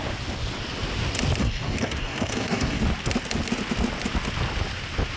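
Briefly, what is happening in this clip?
Water rushing and spraying around a wakeboard towed by a cable, with wind noise on an action camera's microphone.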